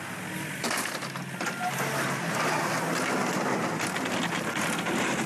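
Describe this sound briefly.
Komatsu WA50 compact wheel loader's diesel engine running steadily while plowing snow, with a faint repeated beep.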